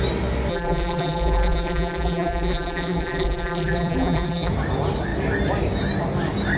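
Outdoor garden ambience with a short chirping call repeated two to three times a second, getting louder near the end, over a low steady rumble.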